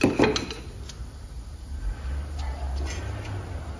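Light clicks and knocks of hands and a tool on a car's front brake caliper, bunched in the first second, with a few fainter ticks later, over a steady low hum.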